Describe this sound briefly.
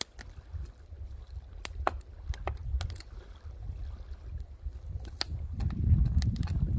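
Kindling being split off a block of wood by hand: irregular sharp taps and cracks of the blade in the wood throughout.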